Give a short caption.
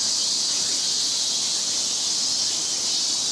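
Dense chorus of Japanese cicadas.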